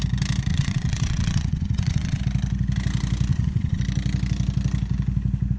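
ATV engine running steadily at low speed close by, with an even pulsing throb, while muddy water splashes and sloshes as a quad ploughs through a deep mud hole.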